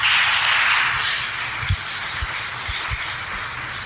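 Audience applauding: a dense clatter of many hands clapping, loudest in the first second and then easing slightly, with a few soft low thumps.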